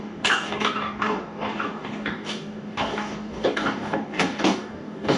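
Irregular light knocks and clicks, more than a dozen, from motorcycle fork and headset parts being handled and pushed into place.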